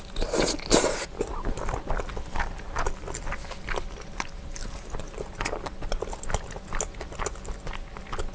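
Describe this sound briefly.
A person chewing and biting mouthfuls of rice and spicy mala stir-fry close to the microphone, with many small wet clicks and smacks of the mouth.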